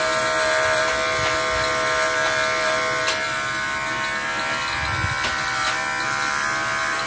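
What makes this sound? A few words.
hair clippers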